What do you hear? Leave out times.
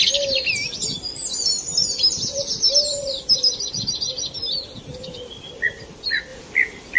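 Small birds chirping: runs of short, high chirps and fast trills in bursts with brief pauses between.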